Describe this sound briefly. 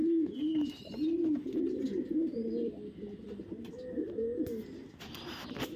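Fantail pigeons cooing, a continuous low warbling coo.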